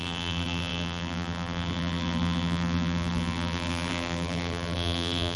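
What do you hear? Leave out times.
Road traffic heard through an open window.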